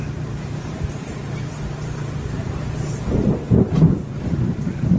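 Gusts of wind buffeting the microphone as a storm front approaches, coming in about three seconds in, over a steady low mechanical drone.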